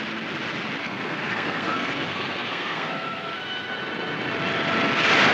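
Surf washing over and breaking on coastal rocks: a steady rushing that swells into a louder surge near the end.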